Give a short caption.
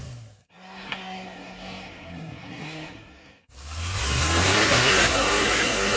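Rock-crawler buggy engines revving hard, their pitch climbing and dropping again and again as they work up the boulders. The sound breaks off suddenly several times between short clips.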